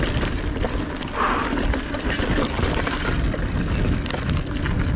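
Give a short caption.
Mountain bike ridden along a dirt trail: tyres rolling over the ground with frequent knocks and rattles from the bike, and wind rumbling on the microphone.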